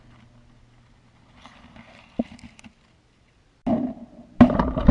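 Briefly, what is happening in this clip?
Shotgun blasts heard from a barrel-mounted camera.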